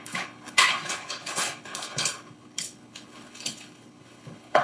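Paintbrushes and painting gear being gathered and handled: a run of light clatters and knocks, several sharper ones about a second in and near the end.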